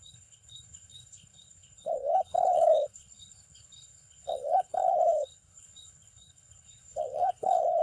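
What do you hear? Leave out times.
Spotted dove (tekukur) cooing.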